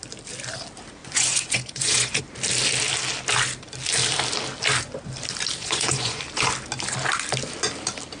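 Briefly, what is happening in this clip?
Hands squeezing and kneading wet clear blue slime mixed with water beads in a glass bowl, making irregular squelching and popping sounds.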